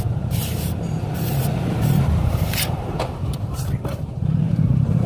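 Short scraping strokes of a hand and tool working wet cement plaster on a wall, repeating irregularly over a steady low rumble.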